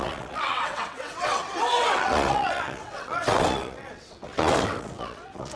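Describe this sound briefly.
Pro-wrestling blows landing on a wrestler in the ring corner: several sharp smacks at uneven intervals, with voices shouting between them.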